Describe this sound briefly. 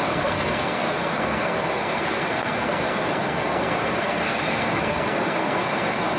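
Fire ladder truck's diesel engine idling steadily.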